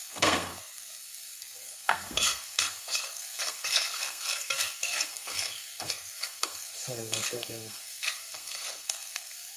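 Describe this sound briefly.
Food cooking in a pan while it is stirred, with a utensil scraping and clicking against the pan.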